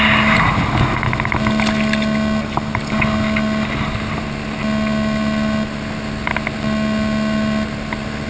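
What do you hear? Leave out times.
Shallow stream running over rocks.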